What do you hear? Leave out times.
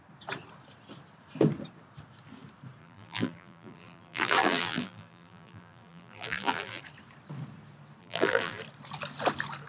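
A hooked bass splashing and thrashing at the water's surface beside a kayak while being played on the line: a series of about seven sharp splashes.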